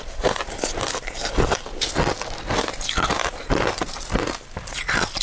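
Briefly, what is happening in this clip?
Crunching and chewing of packed shaved ice coated in passion fruit pulp, a dense run of crisp bites and crunches.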